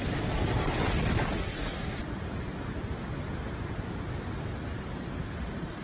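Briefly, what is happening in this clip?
Storm wind buffeting the microphone over heavy rain and rushing water.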